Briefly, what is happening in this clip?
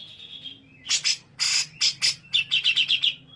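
Cucak jenggot (brown-cheeked bulbul) calling over and over: sharp chirps and quick clicking notes.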